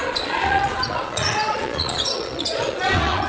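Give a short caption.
A basketball being dribbled on a hardwood gym court, with the thuds of the ball heard among many overlapping crowd and player voices in the reverberant gymnasium.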